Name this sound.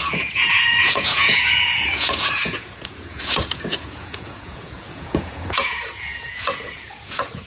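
knife chopping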